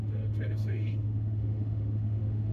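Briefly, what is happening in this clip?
Steady low drone of a Dodge pickup's engine and road noise inside the cab while driving, with short bits of speech coming and going over it.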